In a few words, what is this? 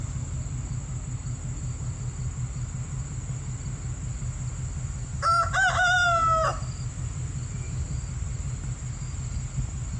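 rooster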